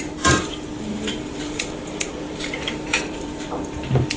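Hand-held metal lime squeezer clicking and clinking over a stainless steel bowl as limes are pressed: one sharp clack about half a second in, then a few lighter clicks.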